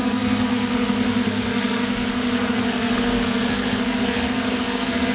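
Multirotor drone's electric motors and propellers humming steadily, heard from the onboard camera over a hiss of air rushing past. Near the end the pitch of the hum shifts slightly.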